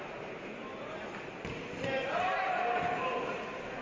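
A judoka thrown down onto the tatami: one heavy thud about halfway through, followed at once by voices calling out in the hall.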